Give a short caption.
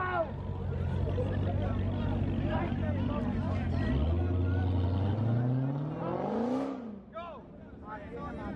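Dodge Challenger's engine running low and steady.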